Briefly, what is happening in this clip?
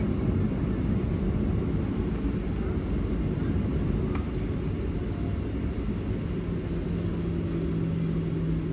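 Steady low rumble of a jet airliner heard from inside the passenger cabin: engine and airflow noise.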